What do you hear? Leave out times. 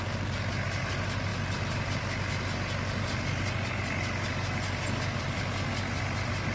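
Massey Ferguson 180 tractor engine running steadily under load as it pulls and drives a Deutz-Allis GP2.30 round baler, mixed with the steady running of the baler's machinery.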